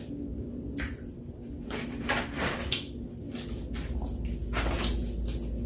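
Crispy fried chicken wings being pulled apart and eaten: a series of short crackling and crunching noises, several close together between two and three seconds in, over a faint steady hum.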